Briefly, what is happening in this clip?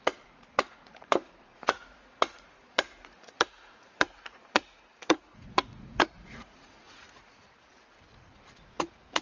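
A wooden mallet strikes again and again on the back of an axe driven into a board, splitting the wood.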